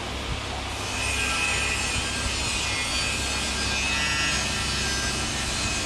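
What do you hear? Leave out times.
A steady low mechanical hum.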